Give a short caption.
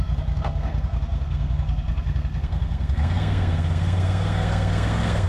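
An ATV engine revving up and easing off as it is ridden, its pitch rising and falling several times.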